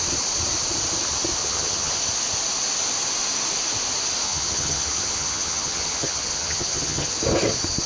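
Steady, high-pitched chorus of insects buzzing in the bush, over a soft wash of wind. A few short knocks and rustles come near the end.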